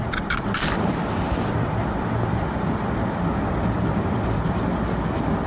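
A wooden matchstick struck against a matchbox: a few light scrapes, then a sharp strike about half a second in and a brief hiss as the head flares. A steady low hum lies underneath.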